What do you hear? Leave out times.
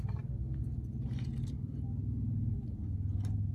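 Split firewood sticks knocking together as they are laid one by one onto a burning wood fire in a clay oven, a few short knocks over a steady low rumble.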